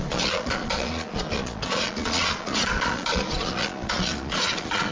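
Spatula scraping thick batter out of a stainless-steel Thermomix bowl into a lined loaf mould: a series of irregular scrapes and rubs against the metal bowl.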